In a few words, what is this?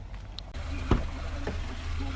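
car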